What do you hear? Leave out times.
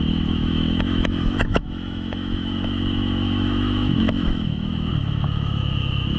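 Trail motorcycle engine running at steady revs.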